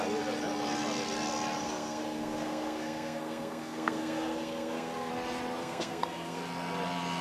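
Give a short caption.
ZDZ 80 two-stroke petrol engine of a large radio-controlled model biplane (Aero A-34 Kos) in flight, its propeller drone shifting up and down in pitch several times as the throttle changes and the plane passes.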